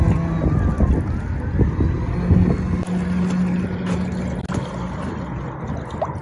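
PacMotor battery-powered canoe motor running with a steady low hum over wind and water noise. The hum breaks off about half a second in, returns for a couple of seconds a little past the middle, then drops away, and the sound grows quieter toward the end.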